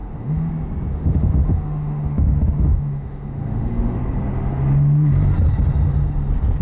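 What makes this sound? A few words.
car engine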